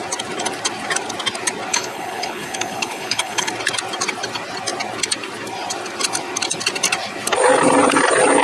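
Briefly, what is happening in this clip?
Scattered small metallic clicks and taps from hands and tools working at a lathe's tailstock drill chuck, over a faint steady hum.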